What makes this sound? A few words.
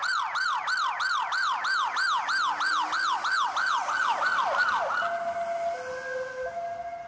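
police siren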